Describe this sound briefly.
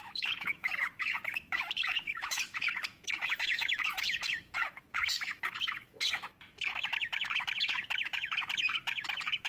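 Budgerigars warbling and chattering: a rapid, near-continuous stream of chirps, squawks and short clicks, with brief pauses now and then.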